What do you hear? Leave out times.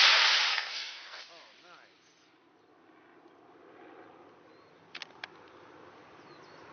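Model rocket motor burning at lift-off.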